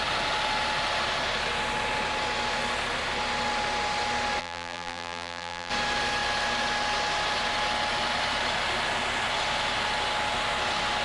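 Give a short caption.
Three-axle double-decker bus's rear-mounted engine idling steadily.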